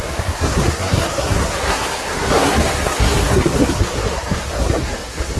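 Wind buffeting the phone's microphone outdoors, an uneven low rumble that rises and falls in gusts.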